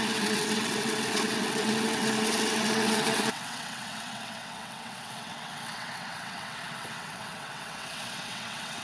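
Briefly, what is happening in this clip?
Claas Jaguar 970 self-propelled forage harvester chopping maize, with a Fendt 720 Vario tractor and silage trailer running alongside.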